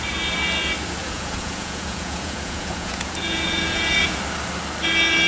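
A faint, steady pitched buzzing in four short bursts of half a second to a second each, two near the start and two in the second half, over a low steady hiss.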